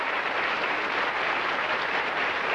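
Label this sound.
audience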